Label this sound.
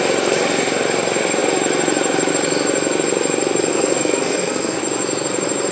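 insects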